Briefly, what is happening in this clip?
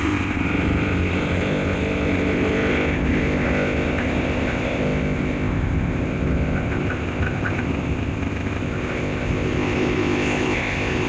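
Yamaha dirt bike engine running under way.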